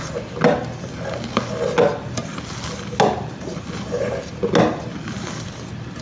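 A spatula folding thick meringue batter in a stainless steel bowl: soft scraping and squishing, with a handful of sharp knocks as it hits the metal bowl, roughly every second and a half. This is the almond flour and powdered sugar being folded into the whipped egg whites for dacquoise batter.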